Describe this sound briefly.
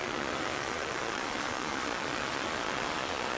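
Street traffic: cars driving through an intersection, a steady wash of engine and tyre noise.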